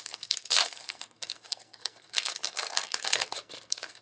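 Foil wrapper of a 2016 Topps baseball card retail pack crinkling and tearing as it is ripped open, in two bursts of rapid crackling.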